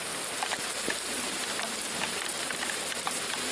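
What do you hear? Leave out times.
Heavy rain pouring onto a tarmac road, a steady hiss.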